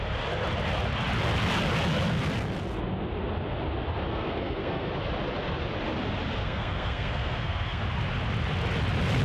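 F-16 fighter jet taking off, its single jet engine at full thrust: a loud, steady rushing noise that swells about one and a half seconds in and again near the end.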